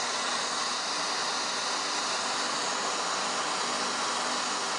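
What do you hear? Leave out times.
Miniature steam locomotive's boiler being blown down: a loud, steady hiss of steam and water jetting from the blowdown valve, purging impurities from the boiler.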